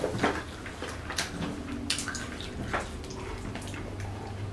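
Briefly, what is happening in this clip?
Close-miked eating sounds: wet chewing and lip smacks of seafood, heard as scattered soft clicks and squelches over a low steady hum.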